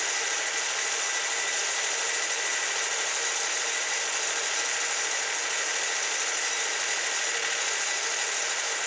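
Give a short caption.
Wood-Mizer LT40 portable band sawmill running.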